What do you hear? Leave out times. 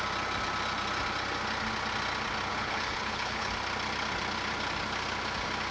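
An engine running steadily at an even speed, with a low pulsing note and a steady higher whine.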